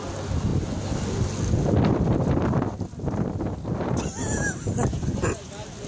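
Wind buffeting a phone microphone, along with clothes rubbing against it as people press in, under the voices of a crowd. About four seconds in there are a few short, high, wavering sounds.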